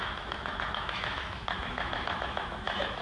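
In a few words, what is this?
clapping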